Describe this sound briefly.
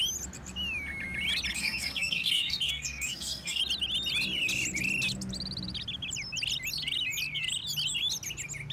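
Several orange-headed thrushes (anis merah, Geokichla citrina) singing at once. It is a loud, unbroken stream of rapid, varied whistled phrases and chatter, with the songs overlapping.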